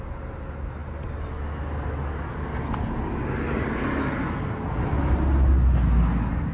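Road traffic: a vehicle passing, its noise building over several seconds and then easing off, over a steady low rumble.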